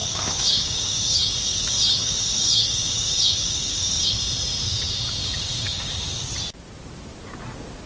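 Insects buzzing in a steady high chorus that swells about every three-quarters of a second, then cuts off abruptly near the end.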